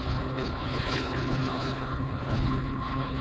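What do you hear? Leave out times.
Outboard motor of an inflatable boat running at a steady speed, with water rushing along the hull and wind on the microphone.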